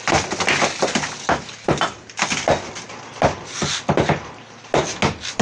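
Repeated hammer blows on a plastered brick wall being knocked down: sharp knocks, roughly two a second and unevenly spaced, with brick and plaster breaking away.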